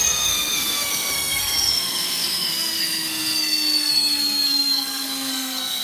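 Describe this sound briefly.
Airesearch Garrett GTP 70-50 gas turbine spooling down after shutdown: its high whine falls steadily in pitch as the rotor coasts down.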